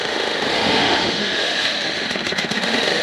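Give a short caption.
1984 Sears Gamefisher 7.5 hp outboard motor running steadily with its lower unit in a water barrel.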